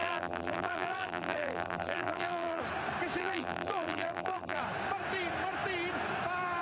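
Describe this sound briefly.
A TV football commentator's goal call.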